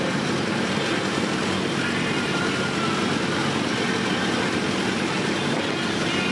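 Motor vehicle engine running steadily close by, a constant low sound with no revving or sudden changes.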